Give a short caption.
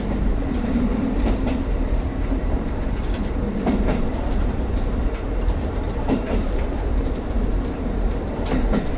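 Diesel railcar running on the line, heard from inside: a steady low engine and running hum.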